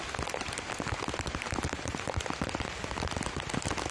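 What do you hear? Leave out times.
Heavy rain falling, a dense, steady patter of drops hitting close by.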